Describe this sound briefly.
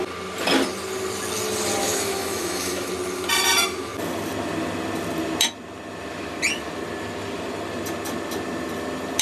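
Metalworking tools in a workshop.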